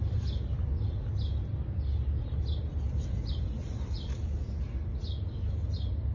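A small bird chirps over and over, short falling chirps every half second to a second, over a steady low rumble.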